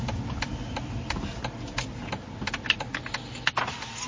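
Low, steady rumble of a car heard from inside the cabin, with scattered irregular sharp clicks and ticks; one louder click comes near the end.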